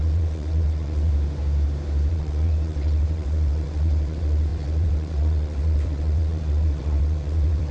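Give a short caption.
Diesel engine of a standing passenger train idling, a steady low throb that pulses regularly in loudness.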